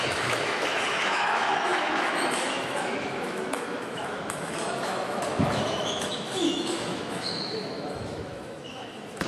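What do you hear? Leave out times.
Table tennis rallies: the celluloid ball clicking repeatedly off rubber-faced bats and the table top, with voices carrying through the hall.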